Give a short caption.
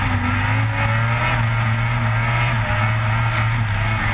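Lynx Rave RE 600 snowmobile's two-stroke engine running.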